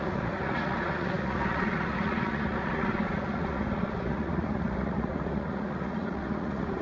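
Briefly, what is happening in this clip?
Large single-rotor heavy-lift helicopter flying overhead with a load slung on a long line, its rotor and engines making a steady, continuous sound.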